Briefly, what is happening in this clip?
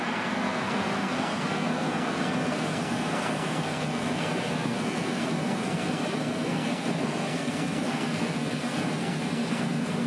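Electric trains running along the tracks, among them a Berlin S-Bahn commuter train.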